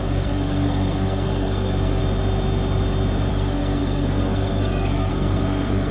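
Laboratory suction pump running with a steady hum, drawing vacuum through a Büchner funnel during filtration.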